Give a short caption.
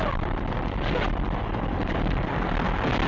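Steady road and engine noise inside a moving car, with a heavy low rumble, as picked up by a dashboard camera's microphone.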